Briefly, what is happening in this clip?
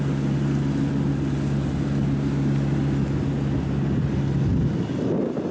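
Rice combine harvester's diesel engine running steadily while harvesting in a wet paddy.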